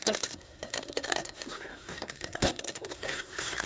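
Phone microphone rubbing against hair and clothing: a dense, irregular crackling and rustling handling noise.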